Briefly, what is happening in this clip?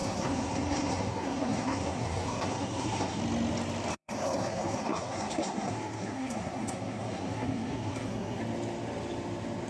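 Green corn stalk silage crusher running and chopping stalks, a steady machine din.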